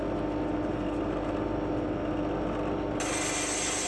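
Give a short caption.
Myford ML7R lathe turning the rough outer edge of a soft gunmetal flywheel, the tool cutting steadily through the rough surface.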